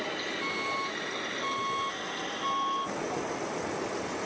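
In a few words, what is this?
reversing beeper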